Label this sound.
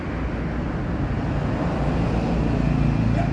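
traffic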